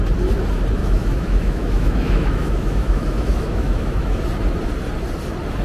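Steady low rumble of outdoor city background noise, with no distinct events, fading slightly near the end.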